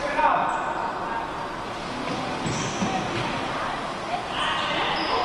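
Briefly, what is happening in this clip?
A handball bouncing and hitting the wooden floor of a sports hall, with a few sharp thuds, amid shouting voices, all echoing in the large hall.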